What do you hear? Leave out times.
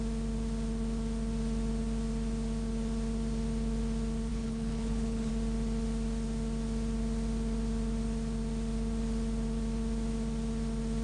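Steady electrical hum with a ladder of overtones over a faint even hiss, unchanging throughout.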